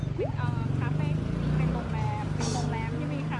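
A motor vehicle engine idling close by, a steady low drone under women talking.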